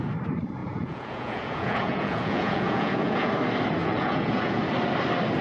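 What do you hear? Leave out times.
Jet engines of a departing Boeing 787 Dreamliner at takeoff thrust during its climb-out.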